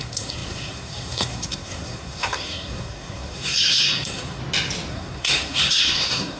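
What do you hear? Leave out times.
Three light clicks of a fork on a metal serving tray.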